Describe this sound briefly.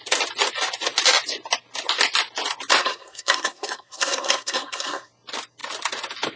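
Latex twisting balloons rubbing and squeaking against each other and against hands as they are handled and twisted, in a run of short, irregular rubs.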